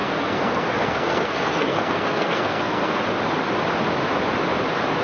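Steady rush of river water pouring over a spillway.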